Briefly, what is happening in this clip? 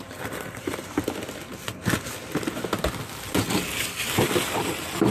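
Clear plastic shrink-wrap being torn and peeled off a cardboard game box by hand: irregular crinkling and crackling, with a louder rip now and then.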